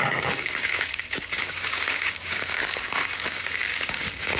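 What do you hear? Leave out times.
Packaging crinkling and rustling in irregular crackles as items are dug out of a shipping box and handled.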